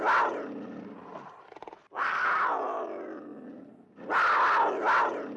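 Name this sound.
animal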